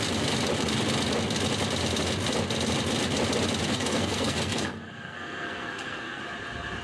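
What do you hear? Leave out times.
Broken pieces of an old VCR tumbling and clattering inside the rotating drum of a Fisher & Paykel washing machine lying on its side, turned slowly by its 42-pole Smart Drive direct-drive motor.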